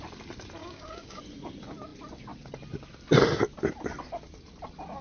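Chickens clucking with short, scattered calls, and one brief loud noise a little over three seconds in.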